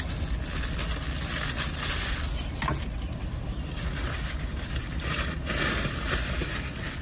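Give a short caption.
Close-up eating sounds.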